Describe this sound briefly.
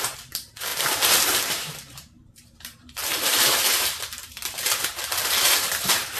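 Thin plastic bags of diamond painting drills crinkling as they are handled, in three stretches with short pauses between.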